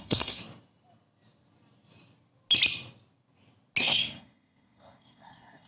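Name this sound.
lovebird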